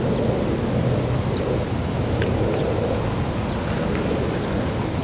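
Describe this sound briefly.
Outdoor ambience.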